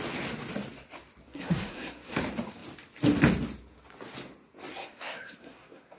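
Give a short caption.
Cardboard packaging handled by hand: flaps pulled open with rustling and scraping, and irregular knocks and thuds as the boxed car stereo is lifted out and put down.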